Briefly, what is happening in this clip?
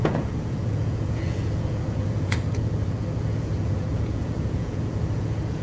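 Steady low hum of restaurant background noise.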